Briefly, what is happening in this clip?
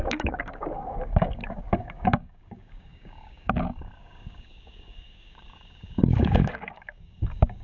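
Muffled underwater sloshing and bubbling around an upturned kayak, heard through a submerged action camera.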